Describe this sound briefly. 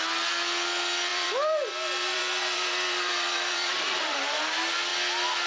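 Motorcycle engine held at high revs during a burnout.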